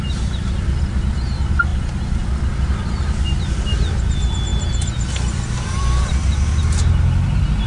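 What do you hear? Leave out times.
A vehicle engine idling, a steady low rumble.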